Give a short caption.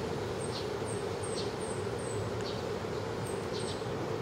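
Garden ambience: small birds chirping.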